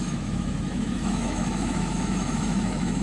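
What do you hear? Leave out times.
Airbus AS350 Écureuil single-engine turbine helicopter starting up: a loud turbine whine rises slowly in pitch while the low rotor rumble builds as the main rotor comes up to speed.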